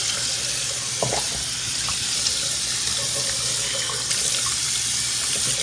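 Bathroom sink faucet running steadily, the water splashing over a puppy being rinsed under it and into the basin.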